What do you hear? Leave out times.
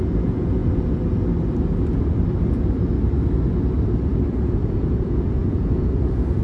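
Steady low rumble of engine and airflow inside the cabin of an Airbus A321neo on approach to land, heard beside its Pratt & Whitney PW1100G geared turbofan.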